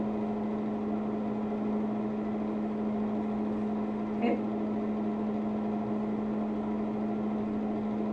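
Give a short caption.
A steady low hum, like a fan or motor running.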